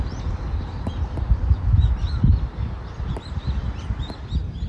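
Small birds chirping, many short high calls repeating throughout, over a low rumble that swells to its loudest about two and a half seconds in.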